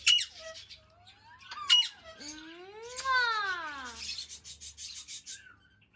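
Alexandrine parakeets calling: two sharp, loud squawks about a third of a second and two seconds in, thin rising whistles between them, then one long call that rises and falls in pitch.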